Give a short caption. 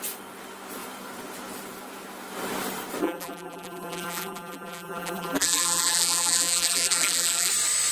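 Stick (arc) welding on a sheet-steel cone.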